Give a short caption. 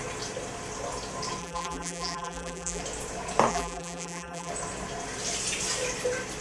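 Tamarind water being poured from a steel bowl into a kadai of oil-fried brinjals.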